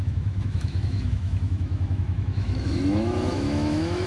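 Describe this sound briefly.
A Suzuki Samurai's small engine revs in about four bursts as it crawls up a rock ledge under load, each rev rising and falling in pitch. Between the revs a steady low engine rumble carries on.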